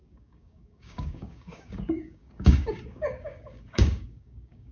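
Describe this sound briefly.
Several sharp knocks and thumps.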